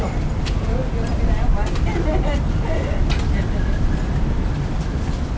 Foghorn ... Seahouses ... air powered device ... open lavalier mics clipped on T bar fastened to mini tripod ...
Seahouses, UK, 26 September